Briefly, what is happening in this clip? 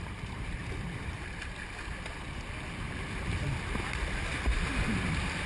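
River water rushing and splashing around a paddled kayak running through shallow rapids.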